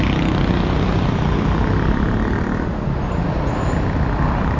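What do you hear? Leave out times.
Heavy road traffic running close by: car and truck engines and tyre noise, a steady, loud wash of sound.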